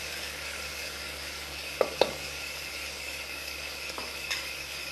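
Sliced onions frying in oil and ghee in a pressure cooker: a steady sizzle, with two sharp knocks about two seconds in and a couple of lighter clicks later.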